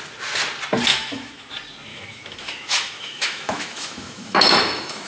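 Scattered light knocks and handling clatter, with one sharp, louder clank about four seconds in that rings briefly.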